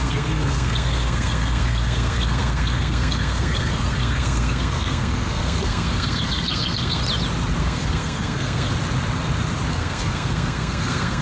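Outdoor ambience: a steady low rumble with small birds chirping faintly, including a quick trill about six and a half seconds in.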